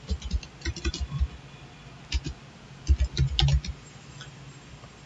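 Typing on a computer keyboard: two quick runs of keystrokes, the second ending about three and a half seconds in.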